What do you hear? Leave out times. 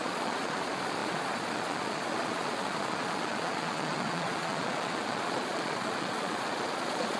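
Shallow river running over a cobble bed: a steady, unbroken rush of water.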